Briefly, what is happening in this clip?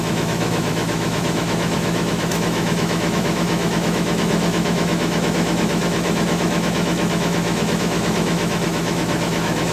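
Small passenger ferry's engine running at a steady drone while under way, with the wash of water along the hull.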